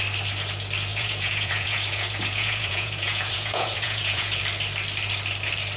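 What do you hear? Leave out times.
Chicken-topped bread slices deep-frying in hot oil: a steady crackling sizzle.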